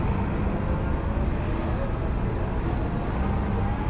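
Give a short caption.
City street traffic: an articulated city bus driving off through an intersection with its engine running, among passing cars.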